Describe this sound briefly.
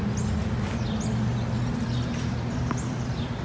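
Outdoor ambience: faint, short bird chirps scattered over a steady low hum.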